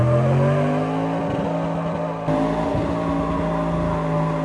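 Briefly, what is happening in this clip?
Lifted Jeep Wrangler Unlimited's engine revving hard under a burnout.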